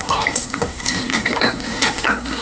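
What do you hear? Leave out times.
A person chewing and biting large fresh strawberries with whipped cream. Irregular sharp mouth smacks and clicks run throughout, a few of them louder than the rest.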